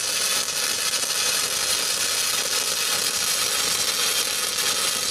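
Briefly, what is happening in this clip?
Flux-core MIG welding arc from a Thermal Arc Fabricator 181i, crackling and spitting steadily as beads are run along a ductwork seam.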